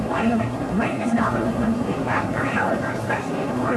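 A woman's voice speaking continuously, a television weather presenter heard through a TV's speaker, over a steady low hum.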